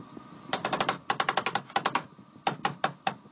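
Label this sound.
welder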